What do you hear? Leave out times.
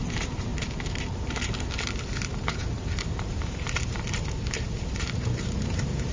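Several cats crunching dry kibble, with quick irregular clicks of chewing and pieces knocking in the bowl, over a steady low rumble.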